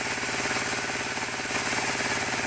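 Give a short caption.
Sawmill band saw running steadily as jabon logs are pushed through the blade: a constant machine hum with the noise of the cut over it.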